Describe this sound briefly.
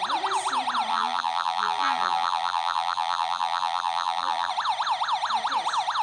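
Alarm panel's siren (WL-JT-10GDT Wi-Fi/GSM alarm system) sounding loudly in a fast, continuous warble, set off by a triggered door sensor.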